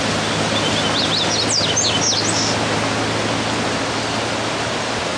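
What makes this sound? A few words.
bird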